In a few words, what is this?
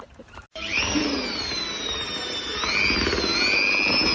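electric drill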